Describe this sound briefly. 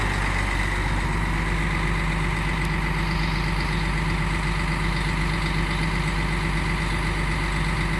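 Volvo FH12 dump truck's diesel engine idling steadily.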